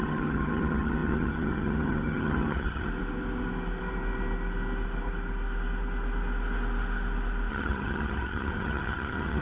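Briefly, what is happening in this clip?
Zero SR electric motorcycle's drive motor whining while riding.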